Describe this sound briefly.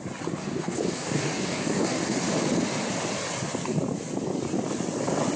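Surf breaking and washing up the sand, with wind buffeting the microphone in an uneven, gusty rush.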